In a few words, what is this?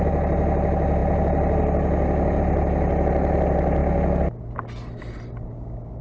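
tractor engine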